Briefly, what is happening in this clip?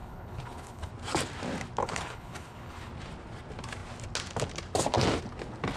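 Cardboard shipping box and foam packing being handled and pulled away from a bike: irregular rustling and scraping with occasional sharp knocks and thumps.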